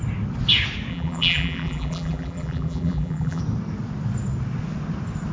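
Small birds calling in woodland: two clear calls that sweep downward in pitch about a half and one and a half seconds in, with faint short high chirps scattered throughout, over a low steady rumble.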